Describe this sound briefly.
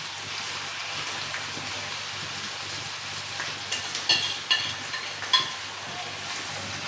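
Mackerel frying in a pan, a steady sizzle.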